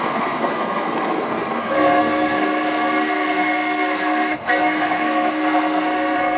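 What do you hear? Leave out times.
Multi-tone whistle of a live-steam 4-4-2 Atlantic locomotive, sounded in three blasts with the last one shorter.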